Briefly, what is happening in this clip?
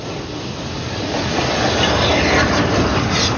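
Railway coach wheels clicking over rail joints as a train runs below.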